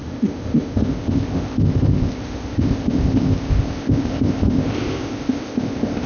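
Finger-on-finger percussion of the abdomen: a steady run of short taps, about three or four a second and often in pairs, as the fingers of one hand strike the fingers of the other laid flat on the belly. The note is tympanic, the sign of gas-filled bowel beneath.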